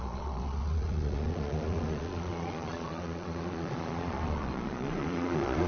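Inside the cabin of a 2016 GAZelle Next minibus with a Cummins 2.8-litre four-cylinder turbodiesel: the engine runs under load as the bus pulls away and gathers speed, with road noise growing louder.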